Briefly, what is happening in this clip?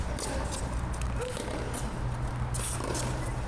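Tennis rally on a hard court.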